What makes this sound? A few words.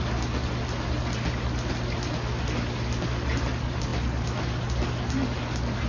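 skipping rope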